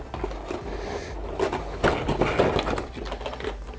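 Clear plastic miniature trays rattling and crinkling as they are lifted out of a cardboard box, with quick clicks of plastic figures knocking together. The crackling is thickest around one and a half to two and a half seconds in.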